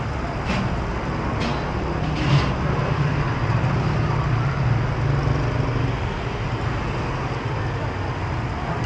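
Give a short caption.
Steady rumble of street traffic.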